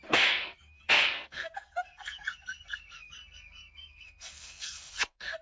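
An African grey parrot and a young macaque squabbling: two loud harsh screeches about half a second and a second in, then a run of quick warbling calls, with a loud hiss about four and a half seconds in.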